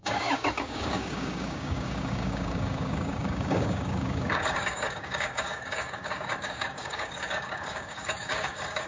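Toyota four-wheel drive's front driveline heard from beneath the vehicle, running with a rough rumble. About four and a half seconds in, a fast clattering and knocking joins in and keeps going, the noise of a busted drivetrain.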